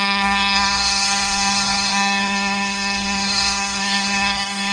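TIG welding arc on titanium pipe, buzzing steadily with a strong electrical hum and a dense set of high overtones while the weld is laid. A lower hum rises and falls at a slow, regular beat under the steady buzz.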